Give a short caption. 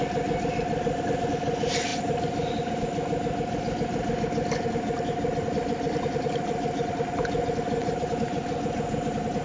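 A motor running steadily at constant speed: a continuous hum over a rough low rumble.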